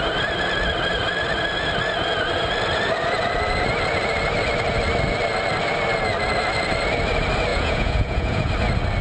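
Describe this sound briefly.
Traxxas Summit RC truck driving, its electric motor and gearbox whining and sliding up and down in pitch as it speeds up and slows, over a rough low noise.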